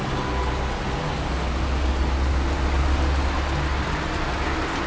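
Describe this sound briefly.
Steady rushing wind noise on the camera microphone while riding an e-mountain bike, heaviest in the deep low end.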